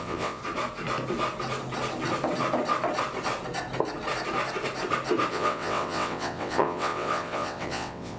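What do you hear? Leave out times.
A hand tool working small wooden kumiko pieces held in a wooden jig: quick repeated rasping, rubbing strokes on the wood.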